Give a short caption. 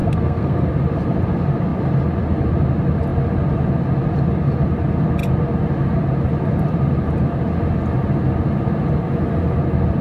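Steady low cabin roar of an Airbus A321 at cruise altitude, from engine and airflow noise.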